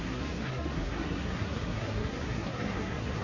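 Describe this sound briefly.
Piper Cherokee Six's Lycoming six-cylinder engine running at low power as a steady hum during the landing.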